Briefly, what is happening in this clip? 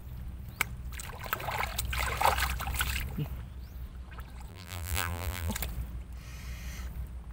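Hands groping and sloshing through shallow muddy water, in a few short, irregular bursts of splashing.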